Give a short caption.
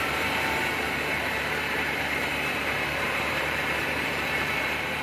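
Vertical band sawmill running and cutting through a very large log: a steady, loud mechanical din of the blade in the wood over the hum of the saw's drive.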